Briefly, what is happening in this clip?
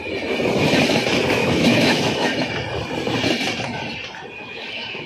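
Passenger coaches of an express train rolling past close by, the wheels rumbling and clattering on the rails.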